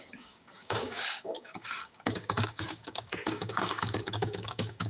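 Typing on a computer keyboard: a few separate keystrokes, then a quick run of keystrokes from about two seconds in.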